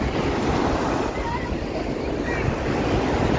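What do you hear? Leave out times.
Surf: small waves breaking and washing up on a sandy beach, a steady rushing sound.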